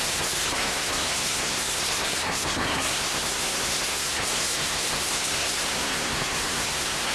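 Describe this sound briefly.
Loud, steady hiss of noise that stays even throughout, with no tones or rhythm in it.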